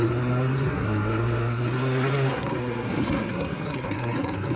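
Motorcycle engine running at low revs. Its pitch climbs gently for about two and a half seconds, then eases back and holds steady.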